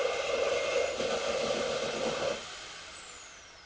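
Electric reciprocating saw cutting through the truck cab's metal, loud. It stops about two and a half seconds in, and its motor whine falls steadily as it winds down.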